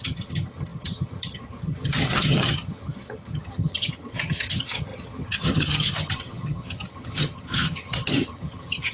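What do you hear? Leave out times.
Hard plastic Tobot toy robots being handled and moved on a table: irregular clicks, knocks and rattles of plastic parts.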